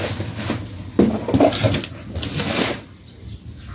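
Cardboard box being handled and cut open: rustling and scraping of cardboard and paper with a few sharp knocks, quieter near the end.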